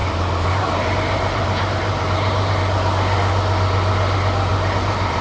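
Boat engine running steadily with a low drone while under way, with the hiss of water and wind over it.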